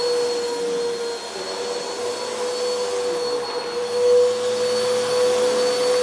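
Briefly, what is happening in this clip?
Bissell Helix Turbo upright vacuum cleaner running steadily as it is pushed over a rug, its motor giving a steady whine over the rush of the airflow and brush roll.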